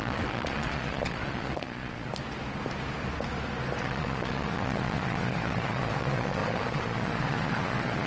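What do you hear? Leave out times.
Outdoor ambience with a steady low hum, like distant traffic or an engine.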